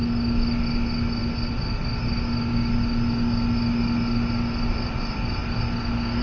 Freedom, MD, USA - The Sunken Hum Broadcast 164 - 365 Degrees of Night in Suburbia - 13 June 2013
Air conditioning units, overhead planes, crickets, cars passing....all just the sounds of nighttime in suburbia.